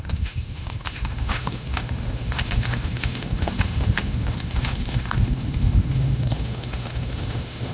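White Leghorn and Easter Egger hens pecking at food in a hand-held bowl: quick, irregular clicks and taps of beaks striking the bowl and the food.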